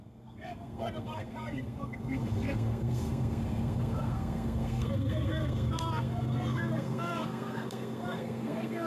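Traffic stopped at a city intersection, with a steady low engine hum and rumble that starts just after a brief silence. Voices and shouting carry over it, recorded on a phone.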